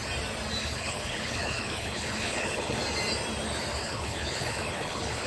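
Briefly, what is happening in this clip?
Double-stack container and trailer cars of a CSX intermodal freight train rolling past at speed: a steady rumble of steel wheels on rail with faint, wavering wheel squeals.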